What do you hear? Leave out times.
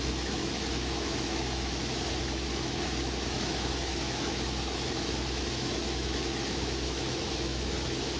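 Twin Cummins VT-1710 V-12 twin-turbo marine diesels running steadily at cruising speed, about 1200 rpm, with a low even throbbing beat, heard out on deck and at the stern by the exhaust pipes.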